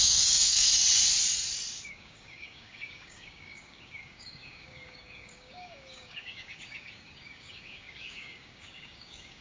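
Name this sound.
blowing air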